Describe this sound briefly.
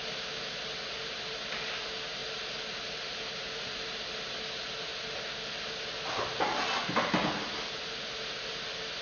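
Electric pottery wheel running with a steady hum while wet clay is worked on it by hand.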